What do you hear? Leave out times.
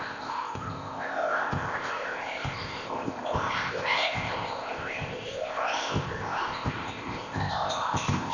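A basketball being dribbled on a gym floor, each bounce echoing in a large hall, with voices calling out over the play.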